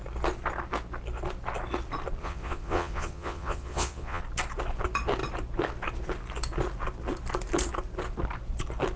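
Close-miked eating of soy-sauce-marinated raw crab (ganjang-gejang): wet chewing and sticky clicks, with sharp cracks as the crab's shell is pulled apart by hand. The loudest crack comes near the end, about seven and a half seconds in.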